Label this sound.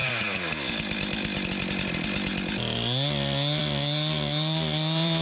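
chainsaw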